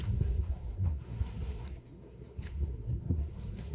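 Low rumbling handling noise with a few faint clicks as a small glass gel polish bottle is handled and its brush cap unscrewed.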